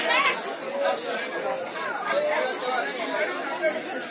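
Several people talking at once, overlapping conversational voices.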